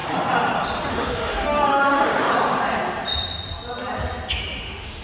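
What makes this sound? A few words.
badminton racket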